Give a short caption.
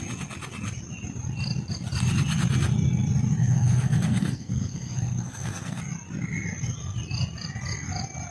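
Wooden hand-drill spindle spun between the palms against a two-stick hearth: a dry rubbing, scraping friction sound that swells and fades in repeated strokes as the spindle is worked toward an ember.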